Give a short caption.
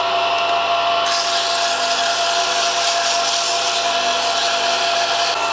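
Lathe running at its fastest speed with 120-grit sandpaper pressed against the spinning handle: a steady motor hum under a continuous hissing rub of the abrasive.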